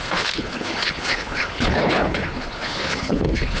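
Domestic ducks quacking several times, with a low rumble on the microphone about halfway through and again near the end.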